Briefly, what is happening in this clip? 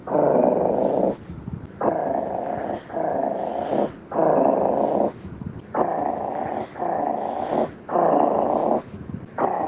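Tiger purring.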